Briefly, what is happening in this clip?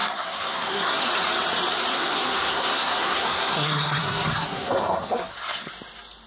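1950s high-level Thomas Dudley bell syphon cistern flushing, its water rushing down the flush pipe and through the toilet pan.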